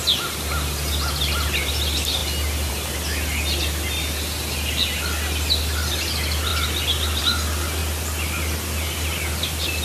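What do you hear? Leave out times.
Outdoor ambience.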